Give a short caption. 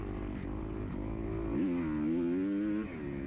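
Motocross dirt bike engine revving up and falling back again and again as the throttle is worked around the track, the pitch climbing and dropping many times.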